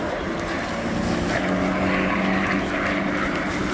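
A steady low engine hum with a constant drone, under a haze of outdoor background noise.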